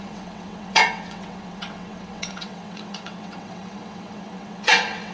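Sharp metal clinks and a few light ticks from a ratchet wrench and steel bolts being undone on a two-stroke engine's piston rod stuffing box. There is a clink about half a second in, a few faint ticks in the middle, and the loudest clink near the end.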